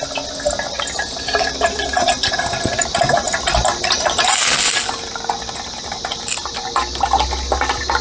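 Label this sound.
pouring water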